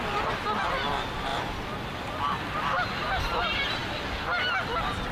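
A flock of Canada geese honking, with many short calls overlapping one another.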